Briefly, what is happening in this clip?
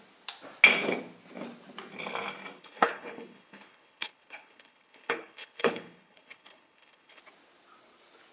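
Irregular metallic clinks and knocks of a piston and connecting-rod assembly being handled against an engine block.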